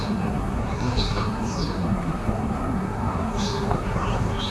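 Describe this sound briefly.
Small birds chirping: many short, high chirps that slide downward in pitch, repeated throughout over a steady background hiss.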